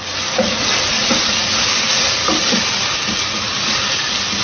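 Mixed vegetables and spices frying in hot oil in a pot, sizzling as they are stirred and turned over with a spatula. The sizzle swells in the first second, and the spatula knocks and scrapes against the pot a few times.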